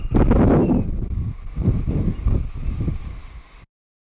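Falcon 9's nine first-stage Merlin engines heard from the ground during ascent: a deep, crackling rumble with irregular sharp pops. It fades over the last couple of seconds and cuts off suddenly near the end.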